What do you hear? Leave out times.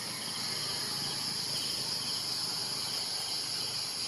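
Steady high-pitched chorus of forest insects, with a fainter pulsing insect call beneath it.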